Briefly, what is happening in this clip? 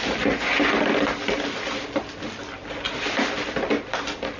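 Tissue paper rustling and crinkling and a cardboard gift box being handled, with irregular light knocks and taps as the box is folded and packed.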